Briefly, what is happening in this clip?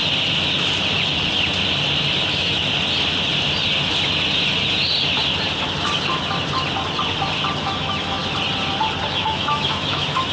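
Thousands of young broiler chicks peeping all at once in a poultry shed, a dense, unbroken high-pitched chorus, over a steady low hum.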